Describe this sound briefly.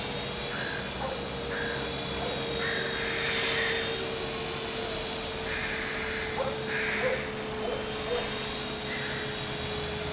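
A homemade sub-micro collective-pitch RC helicopter in flight, its small electric motor and rotor giving a steady high-pitched whine. Under the whine, a lower tone slowly sinks in pitch.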